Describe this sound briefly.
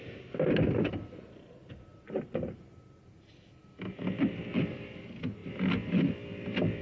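Handling noises from a tractor's engine air filter and its plastic housing as the element is gripped and its paper pleats are rubbed by hand.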